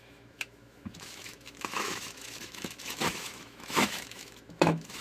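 Plastic bubble mailer being cut open with a pocket knife and pulled apart. The plastic crinkles and rips irregularly from about a second in, with several louder rips.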